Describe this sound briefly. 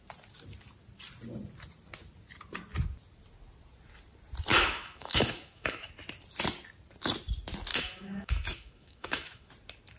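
Hands squeezing and pulling apart foam clay and handling small plastic tubs and lids: a close, irregular run of sticky tearing, crackles and clicks.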